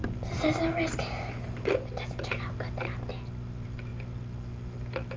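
Bottles being handled: a sharp knock at the start and another about one and a half seconds in, with scattered small clicks of plastic and glass, then quieter.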